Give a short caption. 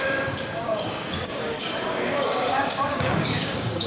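Athletic shoes squeaking on a hardwood gym floor in many short, high chirps, over a mix of players' voices, with a few sharp ball thuds echoing in a large hall.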